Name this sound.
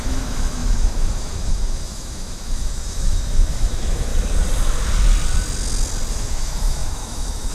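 traffic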